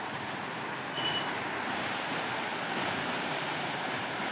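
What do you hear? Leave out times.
Steady rushing of a fast-flowing river in flood, mixed with wind on the microphone.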